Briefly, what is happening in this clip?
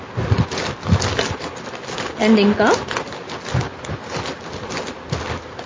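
Clear plastic jewellery pouches crinkling and rustling in irregular bursts as they are handled.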